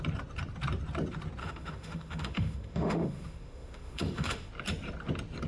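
Hands handling a truck rack upright's base and its 12 mm fasteners on the bed rail while starting the bolts: scattered small clicks and knocks, with a few louder knocks about two and a half to five seconds in, over a low steady hum.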